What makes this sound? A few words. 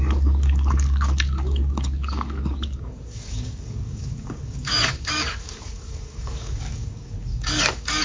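pruning shears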